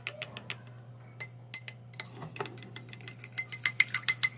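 Steel spoon clinking against a glass bowl as it whisks a thin flour-and-water batter. The taps are sparse at first, then come quicker and louder, about six a second, in the last second and a half.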